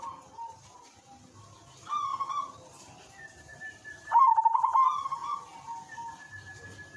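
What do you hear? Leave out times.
Zebra dove (perkutut) singing.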